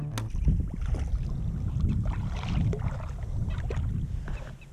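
Water splashing and sloshing around a fishing kayak, with wind rumbling on the microphone.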